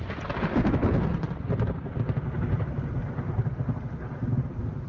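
Rolling thunder from a severe thunderstorm, swelling to its loudest about a second in and then rumbling on steadily, with rain falling.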